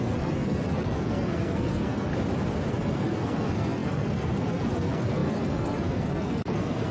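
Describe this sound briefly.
Waterfall: water pouring and splashing in a low, steady, unbroken rush.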